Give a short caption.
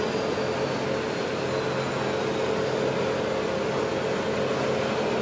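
Steady drone and whine of a C-130 Hercules's turboprop engines.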